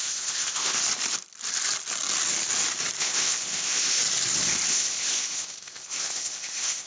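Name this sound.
packaging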